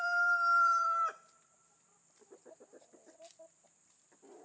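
A young rooster crowing: the crow's long final note holds steady and cuts off sharply about a second in. Soft hen clucking follows.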